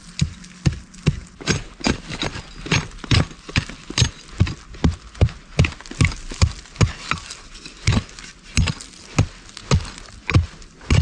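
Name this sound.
pick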